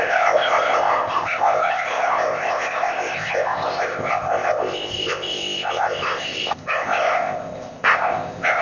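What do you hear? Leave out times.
Stray dogs fighting, growling and barking over one another in a continuous din.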